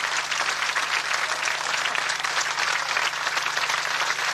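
Audience applauding steadily, many hands clapping at once, over a low steady hum.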